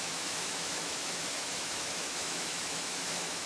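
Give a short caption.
Waterfall rushing steadily: a dense, even wash of falling water that does not change in level.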